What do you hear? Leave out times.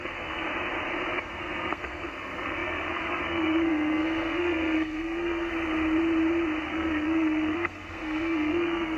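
Shortwave transceiver's receive audio on the 30 m band.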